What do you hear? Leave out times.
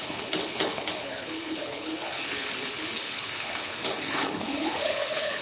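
Chowmein noodles sizzling in a metal kadai as they are stirred and tossed with a spatula.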